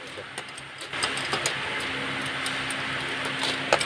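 A motor starts about a second in and then runs steadily with a low hum. Over it, light metallic clinks of steel wire as chain-link mesh is worked by hand with a metal tool, with one sharper clink near the end.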